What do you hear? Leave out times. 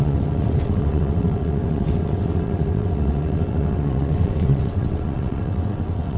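Golden Dragon XML6105JHEVG5C6 plug-in hybrid city bus running on the road, heard from inside the cabin: a steady low rumble with faint steady whining tones above it.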